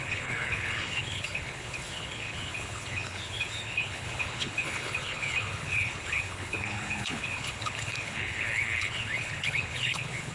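Outdoor rural ambience: a steady low hum with small birds chirping now and then, and one sharp click about three-quarters of the way through.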